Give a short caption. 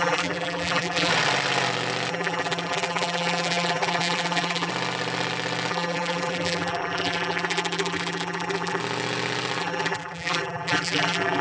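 Heavy off-road trial truck engine working under load, its revs rising and falling as it crawls up a steep slope.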